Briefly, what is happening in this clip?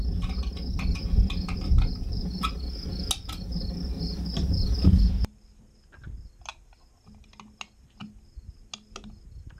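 Crickets chirping in a steady, even high pulse, over wind buffeting the microphone.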